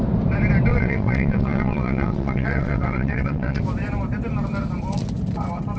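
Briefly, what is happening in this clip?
Steady low road and engine rumble heard from inside a moving vehicle, with indistinct talking underneath.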